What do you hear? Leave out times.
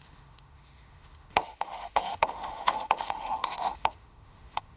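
Handling noise from a small action camera pressed against a fishing rod's grip and spinning reel: irregular sharp knocks and clicks.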